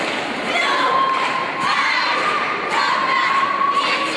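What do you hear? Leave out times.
Cheerleading team shouting a cheer chant in unison.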